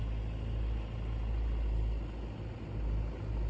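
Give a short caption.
Diesel engines of a Mahindra 575 DI tractor and a JCB 3DX backhoe loader running steadily.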